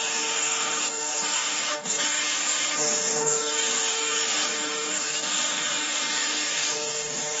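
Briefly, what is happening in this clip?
CNC router spindle running with its O-flute bit cutting into a polycarbonate sheet.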